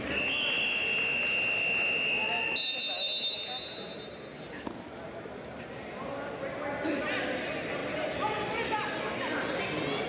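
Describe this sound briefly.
Whistle blasts in a large gym over a steady din of voices and shouting.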